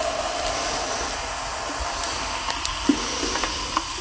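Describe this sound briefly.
Pepsi poured from an aluminium can into a glass mason jar.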